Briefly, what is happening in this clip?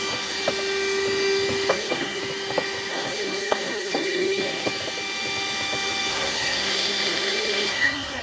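Cordless handheld vacuum running steadily while cleaning out a truck's empty air filter box.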